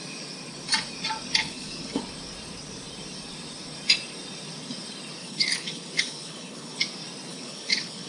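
Scattered light metallic clicks of a hand wrench working the bolt of a valve spring compressor on a 4.8 L Chevy V8's cylinder head, backing it off so the new valve spring rises and the keepers seat. The clicks are irregularly spaced, about ten in all, over a steady low hum.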